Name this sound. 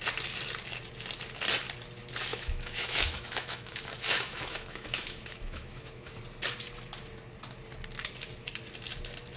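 card pack wrapper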